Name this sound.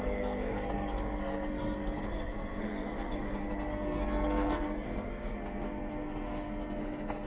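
coffee machine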